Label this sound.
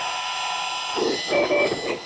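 CNC router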